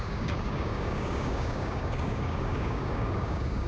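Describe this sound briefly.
Sodi RT8 racing kart's engine running at speed on a lap, heard from the kart itself and largely buried under heavy wind buffeting on the microphone; the faint engine note shifts in pitch through the corners.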